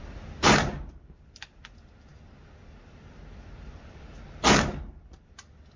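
Glock 17 9 mm pistol fired twice, about four seconds apart, each shot a sharp crack with a short echo off the walls of an indoor range. A few light clinks follow each shot.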